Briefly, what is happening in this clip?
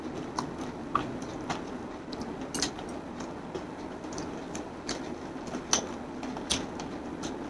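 Someone biting and chewing KFC Hot & Crispy fried chicken: irregular sharp crunches and crackles of the crispy coating, over a low steady hum.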